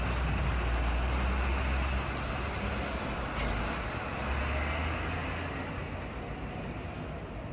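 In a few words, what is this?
truck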